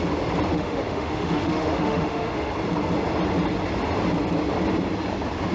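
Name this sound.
diesel locomotive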